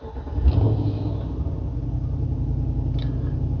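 The 6.4-litre Hemi V8 of a 2022 Ram 2500 Power Wagon starting at the push of the button, catching at once with a brief flare in revs, then settling into a steady low idle, heard from inside the cab.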